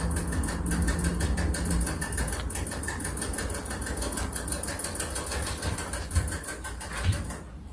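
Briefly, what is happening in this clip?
Rabbit drinking from a hanging water bottle: a rapid, steady run of small ticks as it licks the bottle's drinking spout.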